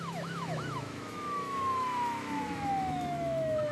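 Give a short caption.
A police siren wails quickly.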